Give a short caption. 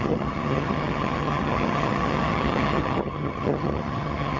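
Steady low rumble of marine engines mixed with wind and water noise.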